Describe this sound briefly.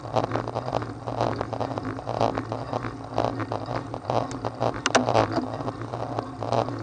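A vehicle jolting along a rough, stony track: constant irregular rattling and knocking over a steady low hum.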